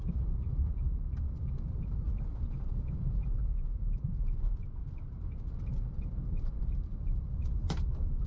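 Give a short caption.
Cabin noise of a Nissan Leaf electric car driving in the rain: a steady low road and tyre rumble.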